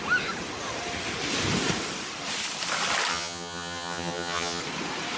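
Small waves breaking and washing up a sandy beach, with wind rumbling on the microphone.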